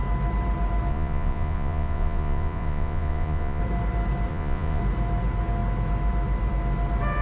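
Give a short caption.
Steady hum and whine of a stopped narrow-gauge electric train's onboard equipment, heard from inside the cab.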